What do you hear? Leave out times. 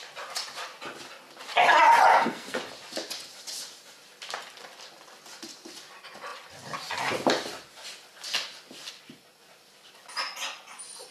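Two dogs play-fighting.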